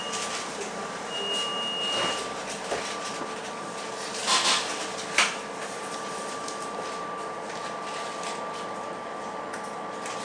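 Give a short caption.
Interior of a SEPTA Silverliner electric commuter railcar: a steady electrical and ventilation hum with two held tones, while a Silverliner train passes alongside.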